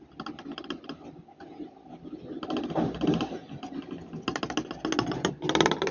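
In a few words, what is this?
palette knife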